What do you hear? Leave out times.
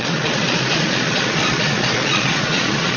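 Potter's wheel spinning steadily under a small clay pot being thrown, giving an even mechanical rumble and hiss with no change in speed.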